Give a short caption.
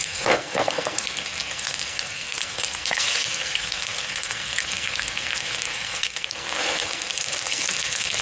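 Smoked bacon sizzling in a frying pan over a wood stove, a loud steady hiss.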